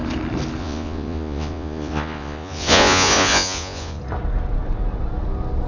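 Glass shattering once, sudden and loud, about three seconds in, with a few sharp clicks before it over a low steady background rumble.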